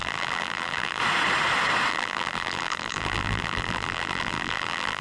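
Steady hiss of river ambience, open water and wind, with a faint steady high tone running under it. A sharp click at the start and another brief click about three seconds in.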